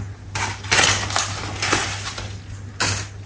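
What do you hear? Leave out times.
Black cockatoo chewing and tearing paper with its beak.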